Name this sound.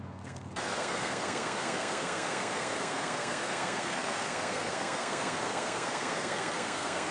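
river rapids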